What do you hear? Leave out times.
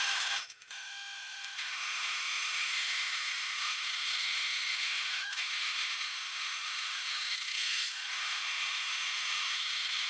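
Pillar drill press drilling an 8 mm steel plate.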